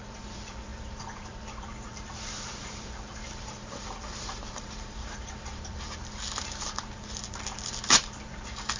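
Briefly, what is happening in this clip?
Soft rustling of cloth and a disposable diaper being handled, over a steady electrical hum.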